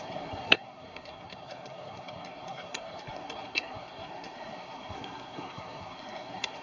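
Eating sounds: bites and chewing of sliced green mango, with scattered small clicks and one sharp click about half a second in. A steady two-tone hum runs underneath.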